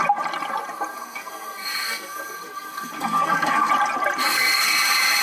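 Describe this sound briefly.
Scuba diver breathing through a regulator underwater.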